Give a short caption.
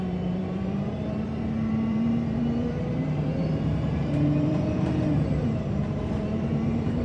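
Alexander Dennis Enviro 200 MMC bus's diesel engine and drivetrain, heard from inside the passenger saloon as the bus drives. The engine note climbs in pitch and falls back again several times as the bus accelerates through its automatic gears, over a constant road rumble.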